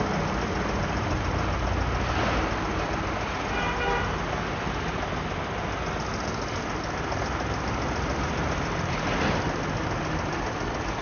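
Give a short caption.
Hyundai Grand i10's small petrol engine idling steadily under the open bonnet, a smooth even running sound.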